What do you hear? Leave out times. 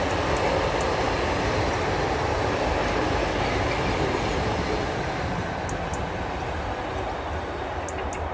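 A long freight train running past with a steady, noisy rolling sound that slowly fades as it draws away.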